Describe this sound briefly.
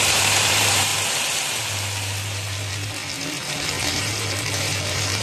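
Chicken in gravy sizzling on a hot sizzler plate as it is piled on.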